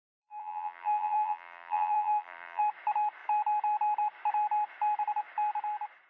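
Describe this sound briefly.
Morse code: a steady beep keyed on and off in short and long pulses, over a hiss of radio-like static.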